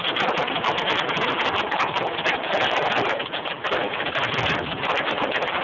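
Hail hitting a car's roof and windshield, heard from inside the cabin: a dense, steady clatter of many small, irregular impacts.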